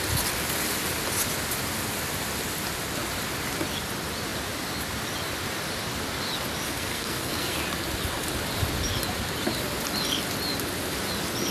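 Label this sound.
outdoor ambience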